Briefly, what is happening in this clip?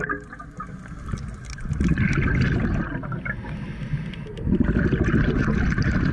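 Scuba breathing through a regulator, heard underwater.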